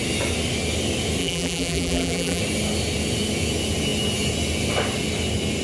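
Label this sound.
workshop noise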